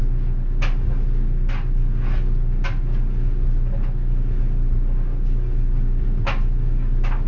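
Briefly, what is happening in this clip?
GE Spacemaker DSKS333E laundry dryer running: a steady low hum from the motor and tumbling drum, partly picked up through a contact mic on the front panel.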